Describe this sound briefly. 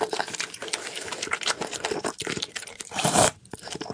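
Close-miked eating: wet chewing and smacking of mouthfuls.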